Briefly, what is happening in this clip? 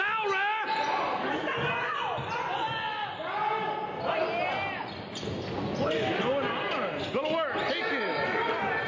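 Basketball game on a hardwood gym court: the ball bouncing as it is dribbled, many short high squeaks of sneakers on the floor, and shouts, all echoing in the gym.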